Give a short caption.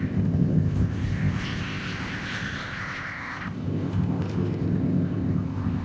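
Motocross bike engines revving hard and easing off through gear changes, the pitch climbing and dropping again and again. The sound breaks off abruptly and jumps a few times.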